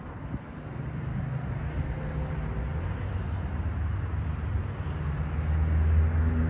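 Low rumble of an approaching diesel locomotive, its engine drone growing steadily louder as the train nears.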